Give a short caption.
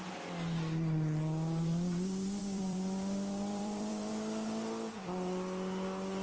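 Renault Clio rally car's engine driven hard on a tarmac stage, its pitch rising and falling again and again through gear changes and corners. The sound changes abruptly several times as one shot of the car gives way to another.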